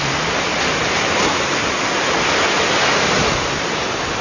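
Ocean surf washing onto a sandy beach: a steady rushing noise.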